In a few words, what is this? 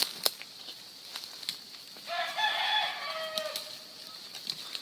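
dog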